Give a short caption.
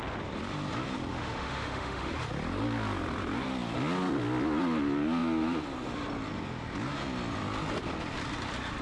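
Honda CRF450 motocross bike's single-cylinder four-stroke engine revving hard and easing off over and over, its pitch rising and falling with the throttle and gear changes.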